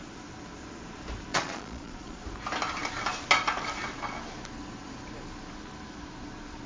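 Cherries jubilee sizzling in a sauté pan on a gas range as it is flambéed: a sharp knock of the pan about a second in, then a burst of sizzling and clattering for about two seconds as the pan flares up.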